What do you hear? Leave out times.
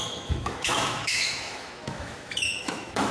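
Squash rally.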